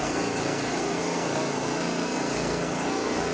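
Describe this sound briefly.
Small gasoline engine of a 6-inch suction gold dredge running steadily at a constant speed, driving the dredge's pump.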